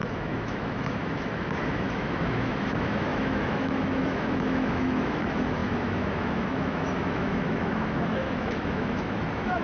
Minle Rd., Zhonghe Dist., New Taipei City - Small basketball court
Small basketball court
Sony Hi-MD MZ-RH1 +Sony ECM-MS907